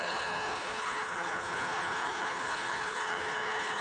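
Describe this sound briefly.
Electric hair trimmer running with a steady buzzing hum, its blade cutting lines of a hair-tattoo design close to the scalp.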